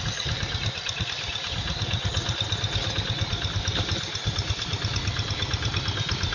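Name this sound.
engine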